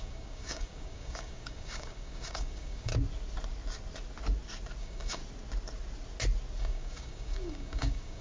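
Baseball trading cards being slid and flipped through the hands one at a time, a scatter of soft clicks and rustles, with three louder knocks spread through the middle and later part.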